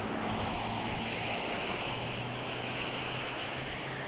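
Steady, fairly faint rushing of a fast-flowing flood stream of rainwater, mixed with wind on the microphone, over a low steady hum.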